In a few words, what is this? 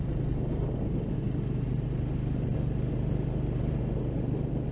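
motorcycle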